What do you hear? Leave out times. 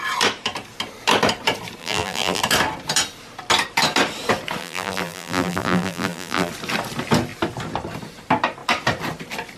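Phillips screwdriver unscrewing the CPU heatsink screws in a Dell Precision T5600: a long run of quick, irregular clicks and small metal scrapes as the screws are turned out.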